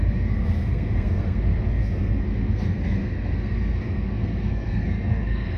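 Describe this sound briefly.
Stadler GTW-D diesel-electric train under way, heard from inside the passenger cabin beside its power module: the diesel engine runs with a steady, heavy drone, mixed with a faint whine from the electric traction motors and the rumble of the wheels on the track.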